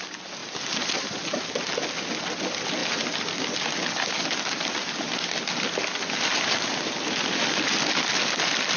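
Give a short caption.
Steady rain, a dense crackling hiss.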